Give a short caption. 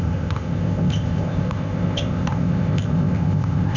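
Pickleball paddles hitting a plastic ball in a long rally.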